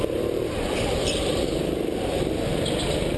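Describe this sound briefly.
Go-kart's small engine running hard around a track, its pitch climbing and dropping again and again as the throttle opens on the straights and eases for the corners.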